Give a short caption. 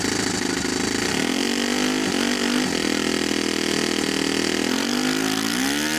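Saito FA-65 four-stroke glow engine running on a model airplane on the ground.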